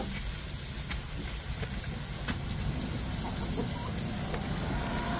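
Oil sizzling steadily in a frying pan, with a hen clucking faintly in the background.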